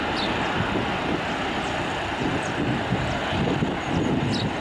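Airbus A321 jet engines at taxi power, a steady distant rush, with wind buffeting the microphone.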